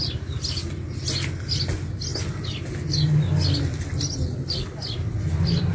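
Small birds chirping: short, high, falling chirps about three a second, over a low steady rumble.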